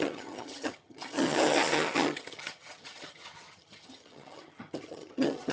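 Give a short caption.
Crinkling and rustling of shrink-wrapped trading card boxes being handled, in irregular spells.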